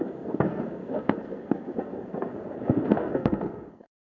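Firecrackers going off in an irregular crackle of sharp pops over a continuous rumble, cutting off suddenly at the end.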